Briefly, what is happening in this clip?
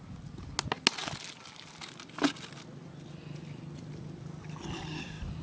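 Handling clatter: sharp knocks from a plastic bucket and a steel plate being handled at the water's edge.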